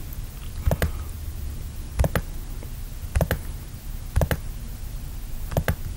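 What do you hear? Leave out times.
Computer mouse clicking.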